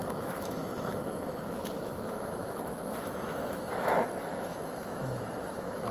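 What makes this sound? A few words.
gas torch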